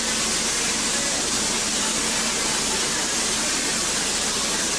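A steady, even hiss with no distinct sounds over it.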